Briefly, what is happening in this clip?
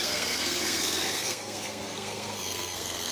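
Tractor engine running hard at high revs under heavy load while its rear wheels spin in loose dirt; the sound is loud and steady.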